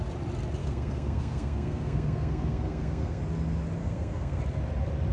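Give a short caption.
A steady low engine drone with a faint held hum above it, like a motor vehicle running.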